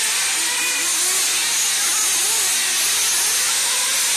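RC cars running on an indoor dirt track: a steady loud hiss with faint motor whines that rise and fall in pitch.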